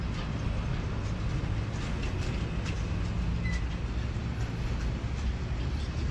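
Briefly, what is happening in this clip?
Heavy trucks running slowly over a rough dirt road.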